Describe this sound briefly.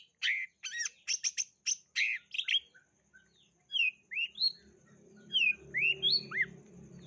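Long-tailed shrike (cendet) singing vigorously.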